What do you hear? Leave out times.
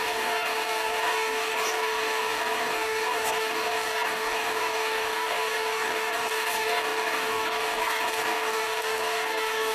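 A steady hum made of several fixed tones, with scattered light clicks and taps from wooden staves and a glue bottle being handled on a workbench.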